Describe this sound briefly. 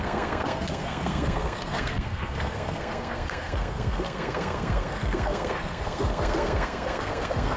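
Small waves lapping and splashing against a rocky shoreline, with wind buffeting the microphone.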